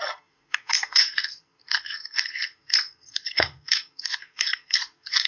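A wooden end cap with a metal thread being screwed by hand onto the threaded metal end of a wooden mallet handle: a quick string of small metallic clicks and scrapes from the threads, several a second.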